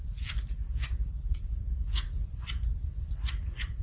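Paper being handled: about ten short, crisp rustles at irregular intervals, over a low steady hum.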